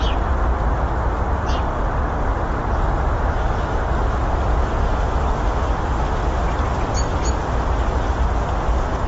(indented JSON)
{
  "title": "Tempelhofer Feld, Berlin, Deutschland - afternoon in December, ambience",
  "date": "2018-12-22 15:40:00",
  "description": "relatively quiet early winter afternoon at the poplars\n(SD702, AT BP4025)",
  "latitude": "52.48",
  "longitude": "13.40",
  "altitude": "42",
  "timezone": "Europe/Berlin"
}